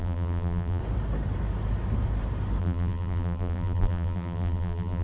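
Open-topped safari jeep driving over a sandy dirt track: a steady low rumble of engine and road noise from inside the vehicle.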